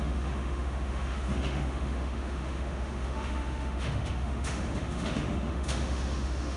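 Steady low engine rumble, with a few sharp knocks about four and a half and five and a half seconds in.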